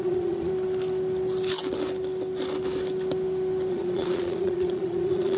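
Lay's Poppables puffed potato chips being bitten and chewed, crunching several times from about one and a half seconds in. A steady humming tone runs underneath.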